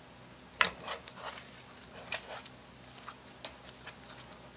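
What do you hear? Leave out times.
Clear slime tinted with eyeshadow being pressed and stretched by hand, giving sharp clicking pops as air pockets in it burst.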